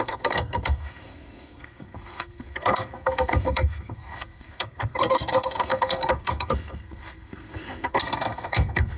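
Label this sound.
ratchet spanner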